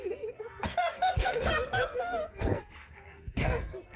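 Several people laughing together in a small room, with high, bubbling laughs through the first half and two loud outbursts near the end.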